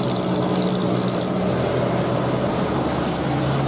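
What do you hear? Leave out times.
Diesel engine of a Hino 500 dump truck loaded with sand, pulling steadily up a steep grade. Its note steps a few times, and tyres hiss on the wet road.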